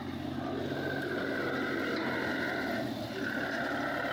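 John Deere 5045D tractor's three-cylinder diesel engine running steadily as it drives along, getting louder as it comes closer, with a higher whine joining in partway through.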